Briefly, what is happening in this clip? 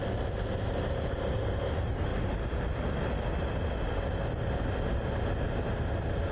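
Triumph Speed Triple's three-cylinder engine pulling steadily at road speed, heard from the bike under heavy wind rumble.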